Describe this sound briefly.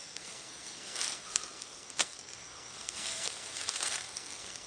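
Camouflage netting rustling as it is draped over a car door, with footsteps on dry leaf litter and a few sharp clicks.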